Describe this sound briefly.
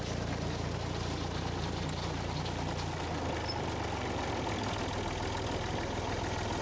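1958 Massey Ferguson 35 tractor engine running steadily while powering a 6-foot John Deere bush hog.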